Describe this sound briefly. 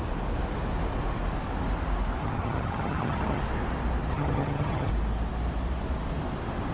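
Busy road traffic: vehicles passing close by one after another over a steady low rumble.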